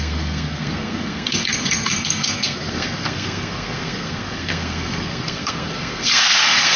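A fork beating eggs in a ceramic bowl: a quick run of sharp clinks for about a second. Near the end comes a brief, loud hiss that stops abruptly.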